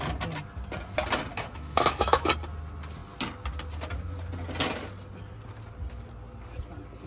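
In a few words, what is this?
cutlery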